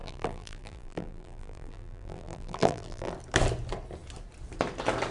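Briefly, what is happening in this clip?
Cardboard printer box being cut open with a key: the key scraping and tearing through the packing tape, with knocks and rustles from the cardboard flaps, coming as a string of separate scrapes and thuds.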